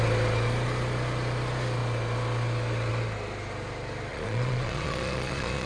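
UTV engine running steadily as it drives, pulling a landscape rake over loose soil; the engine sound drops for about a second a little past the middle, then picks up again.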